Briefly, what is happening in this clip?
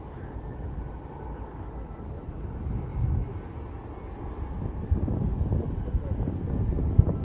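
Wind buffeting the microphone.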